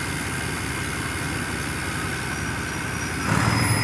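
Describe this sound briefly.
Diesel-hauled passenger train pulling out and rolling past, its coaches rumbling.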